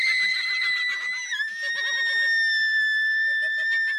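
A girl's long, high-pitched scream held almost five seconds, dipping slightly in pitch about one and a half seconds in, with laughter from others underneath.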